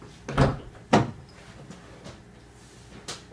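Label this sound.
cable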